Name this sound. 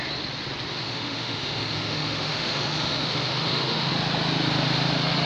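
rooster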